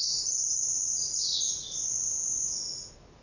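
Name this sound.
songbird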